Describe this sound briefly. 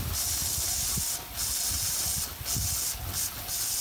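Steady hissing wind noise.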